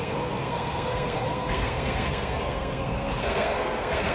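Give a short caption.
Washington Metro railcar running on the rails, heard from inside the car.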